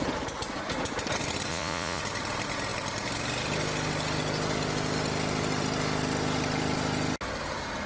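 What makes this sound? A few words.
mower engine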